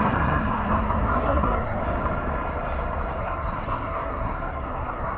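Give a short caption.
EMD WDG4 diesel locomotive running light, its two-stroke engine rumbling steadily and fading as it moves away along the track.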